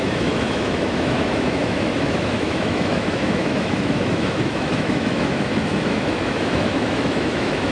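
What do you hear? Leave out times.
Freight train rolling past on the rails: a steady, unbroken sound of wheels on track.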